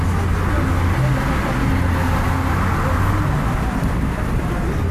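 Steady car road and engine noise heard from inside the moving car's cabin: a constant low hum with tyre and wind rush.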